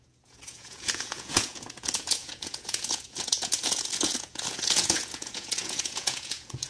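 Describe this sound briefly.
Clear plastic shrink wrap being peeled and torn off a cardboard figure box: crinkling and crackling that comes and goes, with short pauses.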